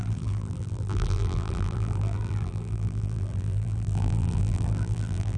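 Tour tram's engine running with a steady low rumble, and a sudden hiss that starts about a second in and cuts off about three seconds later.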